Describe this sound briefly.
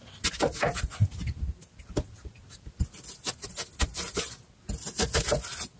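Kitchen knife cutting a peeled onion on a wooden cutting board.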